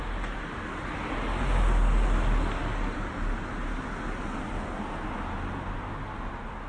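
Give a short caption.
Road traffic: passing vehicles with tyre noise swelling and fading.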